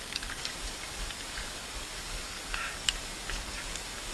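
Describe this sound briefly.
Loose scree stones clicking and clinking against each other.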